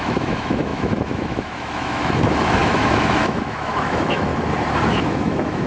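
Wind buffeting the microphone outdoors: a steady, loud low rumble and rush. Its higher hiss drops away abruptly about three seconds in.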